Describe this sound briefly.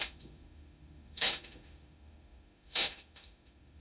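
Plier-style dog nail clippers snapping through a small dog's toenails.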